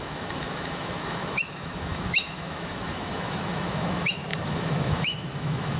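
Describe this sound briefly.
Fledgling noisy miner calling to its parents.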